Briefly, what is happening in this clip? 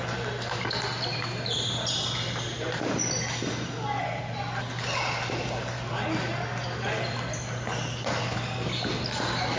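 Table tennis balls clicking off paddles and tabletops in quick, irregular strikes, from the rally at hand and from nearby tables, echoing in a large hall. Voices chatter throughout, over a steady low hum.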